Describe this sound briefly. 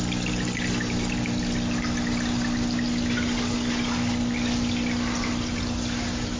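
Wall fountain running: a thin sheet of water falling down its panel and trickling into a pebble-filled basin, steady, over a constant low hum.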